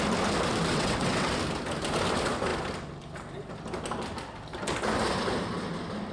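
Steel roller shutter rattling as it is rolled up over a shop doorway, fading after about three seconds, then a single sharp bang about five seconds in.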